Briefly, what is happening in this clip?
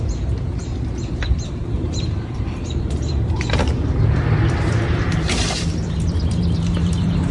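Small birds chirping in the background, with a few sharp clicks.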